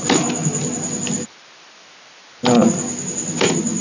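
A few computer keyboard key clicks over a faint hiss with a thin, steady high whine. The background drops to dead silence for about a second midway.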